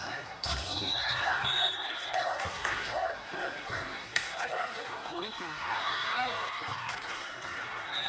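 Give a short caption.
Indoor volleyball being played in a large echoing hall: repeated sharp smacks of the ball being passed, set and hit, short high sneaker squeaks on the court floor, and players' voices calling over one another throughout.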